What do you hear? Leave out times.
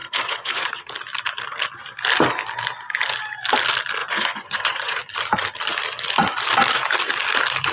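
Bubble wrap and a thin plastic bag crinkling as they are handled and pulled off a laptop charger, with a few sharp crackles.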